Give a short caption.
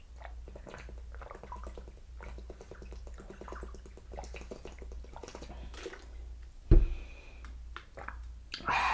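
A person drinking from a plastic water bottle: gulps and the thin plastic crackling and clicking.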